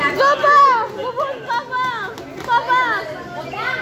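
A group of young children shouting and chattering excitedly, many high voices overlapping.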